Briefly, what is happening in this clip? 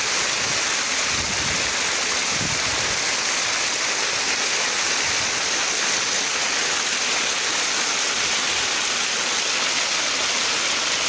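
Water cascading down a mossy rock face in a small waterfall, a steady rushing splash that holds even throughout.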